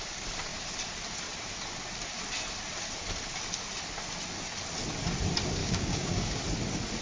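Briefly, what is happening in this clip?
Heavy rain pouring steadily in a thunderstorm.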